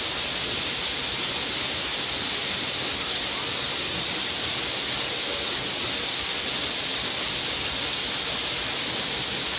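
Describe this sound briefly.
Waterfall splashing down onto rocks and a pool: a steady, unbroken rush of water with a bright hiss.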